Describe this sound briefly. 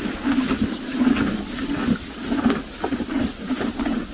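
Ponies chewing hay with steady rhythmic crunching, and the rustle of hay as they pull mouthfuls from a metal feeder.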